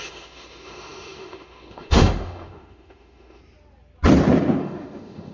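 Two loud firework bangs about two seconds apart, each dying away quickly: an aerial shell fired from its launch tube, then bursting overhead.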